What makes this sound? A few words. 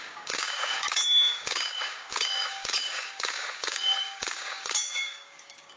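steel targets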